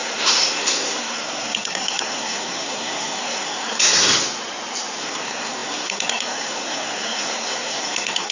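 Sharp clicks coming in three quick sets of about four, with one short rustling burst about halfway through, over a faint steady background.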